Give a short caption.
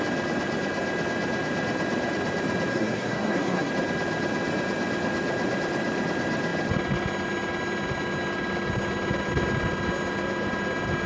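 Helicopter in flight heard from inside the cabin: a constant rotor and engine drone with several steady high-pitched whines.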